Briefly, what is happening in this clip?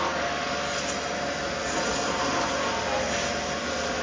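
Wood lathe running while a turning tool cuts the spinning wooden mallet handle, shaping the tenon at its top end: a steady shaving hiss over the lathe's hum.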